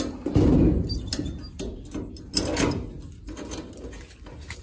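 Padlock and steel door hasp being handled: a series of metallic clicks and knocks as the padlock is fitted through the hasp and locked with a key. Two louder clanks come about half a second in and about two and a half seconds in.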